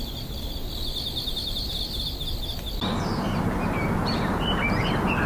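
Nighttime ambience of crickets chirping in a steady rapid trill, cutting off abruptly about two and a half seconds in to a morning ambience of songbirds chirping over a steady outdoor rush.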